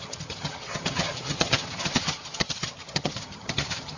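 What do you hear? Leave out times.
Hoofbeats of a Thoroughbred/Quarter Horse cross (Appendix) mare on the dirt arena footing.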